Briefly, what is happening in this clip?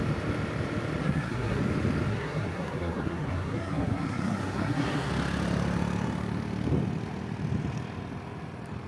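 Motorcycle running along a road, its engine drone mixed with heavy wind rush on the microphone.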